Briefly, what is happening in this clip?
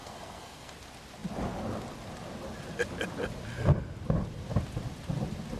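Thunder from a close lightning strike, a bit scary, over steady rain.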